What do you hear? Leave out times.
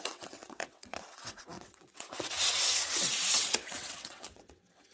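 Styrofoam packing block scraping and rubbing inside a cardboard box sleeve as it is pushed out, with cardboard crinkling.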